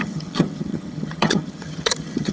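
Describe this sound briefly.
Irregular clicks, knocks and rubbing of fishing gear being handled on a plastic kayak: rod and reel, lip gripper and landing net.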